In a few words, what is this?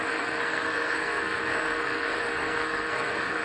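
electric motor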